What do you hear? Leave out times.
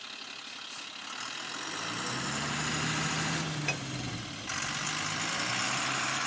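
A forest fire truck's diesel engine runs under a steady hiss, with several abrupt cuts in the sound.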